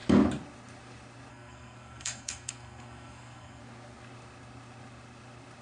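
Makeup tools and containers handled on a counter: a single loud thump just after the start, then three quick light clicks about two seconds in, over a steady low hum.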